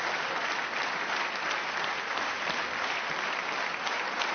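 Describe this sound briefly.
Large audience clapping in a long, steady round of applause, dense and even throughout without pause.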